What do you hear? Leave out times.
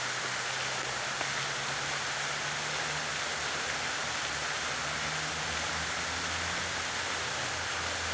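Fountain water jets splashing steadily into a pool, an even rushing hiss.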